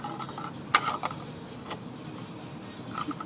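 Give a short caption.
A cat licking out a small plastic yogurt pot: irregular runs of small wet clicks from its tongue and the pot, coming in short bursts with pauses between.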